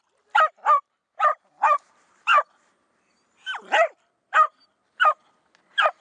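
A dog barking in short, sharp single barks, about ten in all, with a brief pause about three seconds in.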